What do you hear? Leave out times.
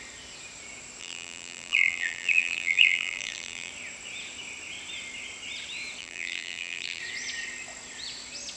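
Several songbirds singing.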